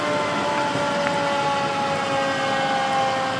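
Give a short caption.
Fire engine siren sounding a steady tone that slowly sinks in pitch as it winds down.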